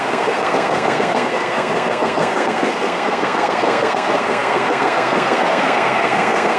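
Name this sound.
electric train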